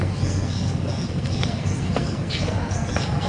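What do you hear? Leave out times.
Small birds chirping on and off over a steady low hum, with a few faint clicks.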